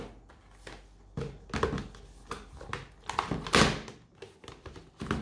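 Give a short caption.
A film box set being handled: an irregular series of knocks, taps and scraping rustles as the box and its contents are moved about.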